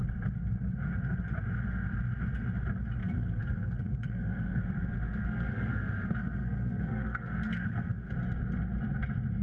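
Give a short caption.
Subaru rally car's engine running steadily under way, heard from inside the stripped, roll-caged cabin.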